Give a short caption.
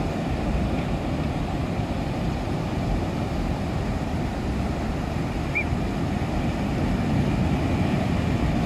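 Small waves breaking and washing up a sandy beach: a steady rush of surf.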